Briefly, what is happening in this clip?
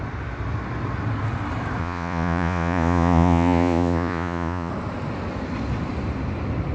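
Road traffic noise from the street, with cars passing.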